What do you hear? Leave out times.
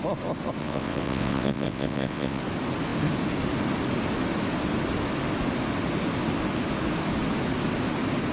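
White water pouring over a river weir and churning in the stopper below, a loud steady rush.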